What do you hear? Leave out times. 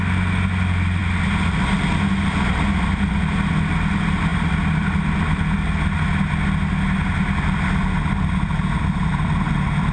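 Single-engine floatplane's piston engine and propeller droning steadily, with wind rushing over the microphone.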